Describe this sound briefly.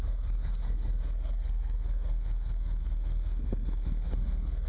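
Steady low rumble aboard a moving passenger ferry: the ship's engine drone, with wind buffeting the microphone.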